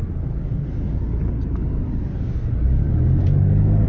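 Car engine and tyre rumble heard from inside the cabin while driving slowly over block paving; the engine hum grows louder in the last second or so.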